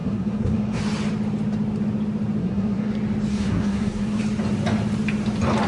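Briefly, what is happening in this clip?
An electric oven door is pulled open and the bacon tray inside is reached for.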